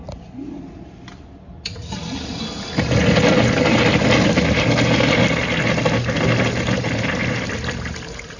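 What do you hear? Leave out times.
A 1.0-gallon-per-flush Kohler Bardon urinal flushing.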